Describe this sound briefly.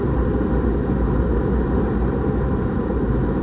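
A Renault Clio RS 200's turbocharged 1.6-litre four-cylinder heard from inside the cabin at speed on track, with a steady rumble of road and tyre noise and no distinct breaks.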